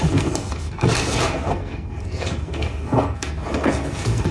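Irregular rustling and light knocks of papers and packaging being handled.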